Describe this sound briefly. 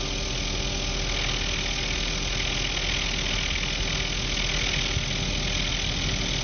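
Helicopter in flight with its doors off: steady turbine and rotor noise mixed with wind rushing through the open cabin.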